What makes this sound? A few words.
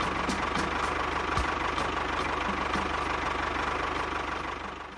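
tractor engine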